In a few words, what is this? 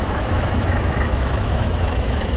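truck engine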